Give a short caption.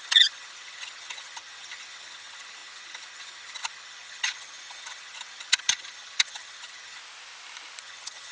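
Small scattered clicks and scratches of a hex key turning out screws and fingers handling the plastic motor cover of an electric RC car.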